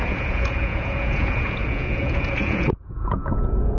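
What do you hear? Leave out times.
Water sloshing, splashing and gurgling in a small pool as a penguin chick swims past a camera at the waterline, sounding muffled where the water covers the microphone, over a steady hum. The sound changes abruptly several times.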